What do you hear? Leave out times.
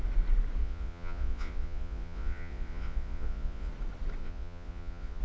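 Sparse, irregular light clicks and ticks over a steady low rumble.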